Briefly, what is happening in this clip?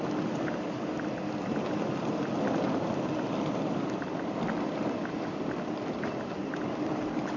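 Steady engine drone with a constant hum and an even rushing noise underneath.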